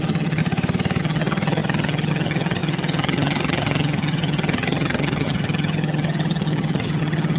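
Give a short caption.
An engine running steadily at an even speed throughout.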